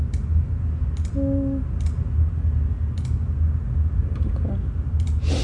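A few separate clicks of a computer mouse or trackpad, spread unevenly, over a steady low hum. A brief low tone sounds about one and a half seconds in.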